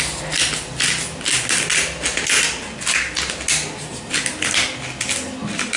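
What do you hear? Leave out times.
Pepper mill grinding white pepper.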